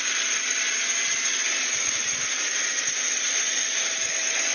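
Onan opposed-twin engine of a John Deere garden tractor running at speed with a steady whine while the tractor drives. It is offered as an example of the engine over-revving when a loose plastic flyball spacer makes the governor overcompensate.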